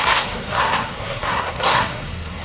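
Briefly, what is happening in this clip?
Crunchy chocolate-cappuccino puffed corn snacks being chewed close to the microphone: several short crunching bursts at irregular intervals.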